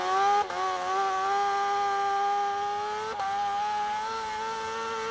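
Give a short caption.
Racing motorcycle engine running at high revs, heard from a camera mounted on the bike. Its note holds high and climbs slowly, with two brief breaks at gear changes.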